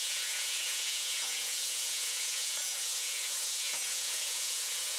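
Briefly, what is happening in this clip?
Cornstarch-coated chicken slices frying in hot oil in a wok.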